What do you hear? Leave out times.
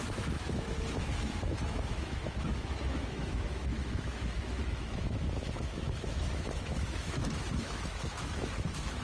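Wind buffeting the microphone from a moving vehicle's side window, over the rumble of tyres on a rutted dirt road, with frequent knocks and rattles as the vehicle jolts over the ruts.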